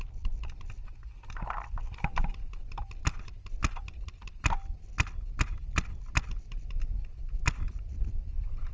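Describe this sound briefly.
Paintball markers firing.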